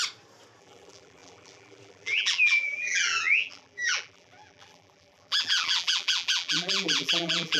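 Young Alexandrine parakeet squawking: a few harsh calls that slide in pitch, then a rapid run of harsh squawks, about seven a second, for about three seconds.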